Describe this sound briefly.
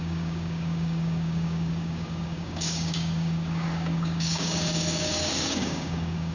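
A steady low machine hum.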